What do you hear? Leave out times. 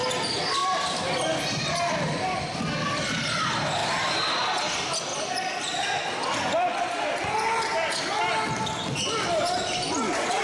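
Basketball game in a large gym: a ball repeatedly bouncing on the hardwood floor, with players and coaches calling out over the play, all carrying in the hall's echo.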